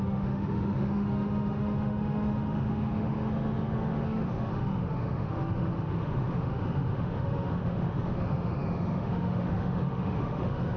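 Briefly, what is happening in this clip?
2011 MG6 1.8 turbo petrol four-cylinder engine with a straight-through exhaust, under way, heard from inside the cabin over steady road noise.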